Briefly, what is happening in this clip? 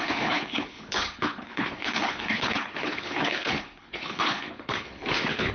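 Brown paper parcel being slit with a utility knife and torn open, the paper crinkling and rustling in irregular bursts.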